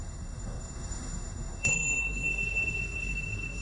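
A single bright bell-like ding about halfway through, its clear tone ringing on and slowly fading; before it, only low room noise.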